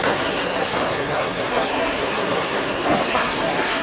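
Steady outdoor background hiss with a few faint, distant voices, briefly at the start and again about three seconds in.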